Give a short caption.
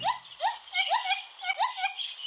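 A dog barking in groups of several quick barks with short silent gaps between them.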